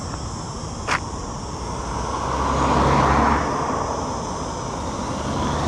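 A car passing close by on the road: tyre and engine noise swells to a peak about halfway through and fades, with a low engine hum at its loudest. A single short click about half a second in.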